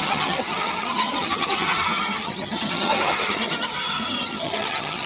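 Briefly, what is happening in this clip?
A large herd of goats and young kids bleating all at once, many overlapping wavering calls with no break.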